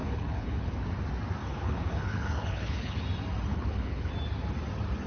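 A steady low rumble, even and unbroken, with faint voices beneath it.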